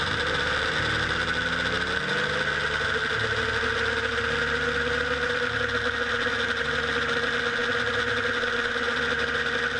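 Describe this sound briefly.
Yamaha snowmobile engine running steadily at low revs.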